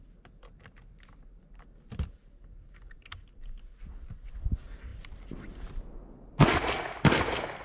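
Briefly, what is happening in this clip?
Light clicks and handling knocks as a red dot sight is clamped onto a shotgun's quick-release Picatinny mount.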